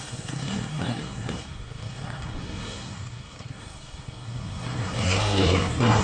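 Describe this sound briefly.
Sherco 450 SEF-R dirt bike's single-cylinder four-stroke engine revving as it is ridden through the woods.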